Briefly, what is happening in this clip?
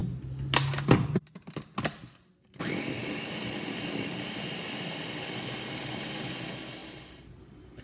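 Several sharp clicks and knocks as the Ninja blender's lid and motor head are fitted onto the pitcher, over a low hum.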